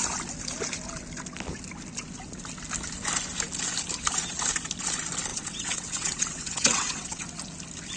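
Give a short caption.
Pond water sloshing, trickling and dripping as fish are scooped out of a seine net into plastic baskets, with irregular small splashes.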